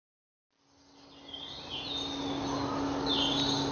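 Silence, then faint outdoor ambience fading in after about a second: a few short bird chirps over a steady low hum.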